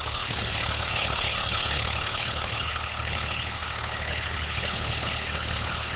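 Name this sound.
tractor engine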